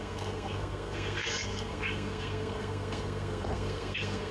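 Eating mouth noises: a few short wet smacks and clicks, over a steady low hum.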